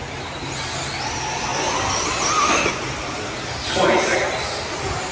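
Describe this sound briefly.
Electric 1/8-scale RC truggies racing on a dirt track: the motors whine briefly up and down in pitch as they accelerate and brake, over a steady background of tyre and track noise.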